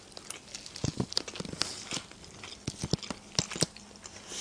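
People biting into and chewing McChicken burgers with a crispy breaded chicken patty: a run of irregular sharp crunches and mouth clicks.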